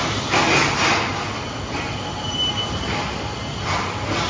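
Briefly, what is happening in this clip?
Steady machinery noise of a welding workshop.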